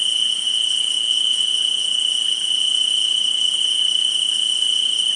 Dadia, Greece, crickets and bushcrickets in grape wineyard
greece, crickets, night
Soufli, Greece